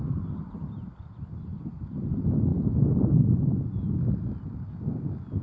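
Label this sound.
voices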